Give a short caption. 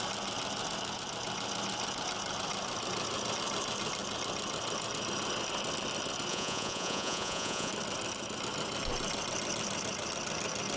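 Small homemade model steam engine, built from scrap brass and steel, running steadily at speed: a fast, even mechanical rhythm with a hiss.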